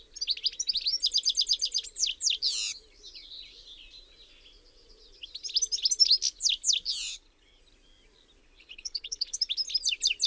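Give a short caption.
European goldfinch singing.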